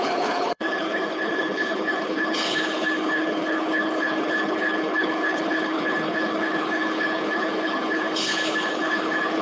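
Class 66 diesel locomotive's EMD 12-cylinder two-stroke engine idling with a steady hum and whine, broken by two short hisses, about two and eight seconds in. The sound cuts out for an instant just under half a second in.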